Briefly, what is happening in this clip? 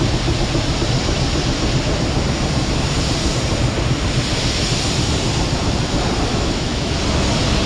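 Steady machinery noise inside a tea factory: an even rumble and hiss with no distinct rhythm, from the processing machines running.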